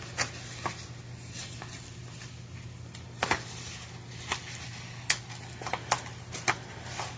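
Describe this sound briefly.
Paper and planner sticker sheets being handled: soft, irregular rustles and small ticks, many short ones scattered through, over a faint steady low hum.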